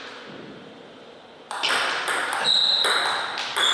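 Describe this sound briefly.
Table tennis ball hit back and forth in a rally.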